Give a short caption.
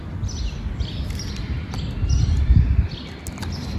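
Small birds chirping in many short, quick calls over a low, steady rumble of outdoor background noise.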